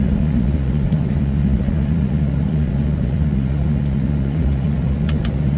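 Cabin drone of a Boeing 737-800 taxiing on its CFM56-7B engines at idle: a steady low rumble with a constant hum. A couple of faint clicks come near the end.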